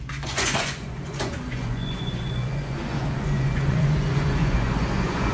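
A door clunks open about half a second in, then street traffic comes up: a vehicle engine's steady low hum over road noise, growing louder.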